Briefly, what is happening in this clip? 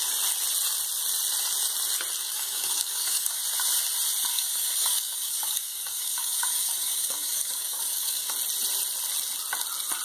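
Cashew nuts frying in ghee in a pan.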